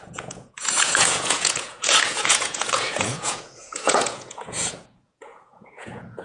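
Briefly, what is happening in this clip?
Styrofoam packing box being opened by hand: the foam lid scrapes and rubs against the box as it is worked off.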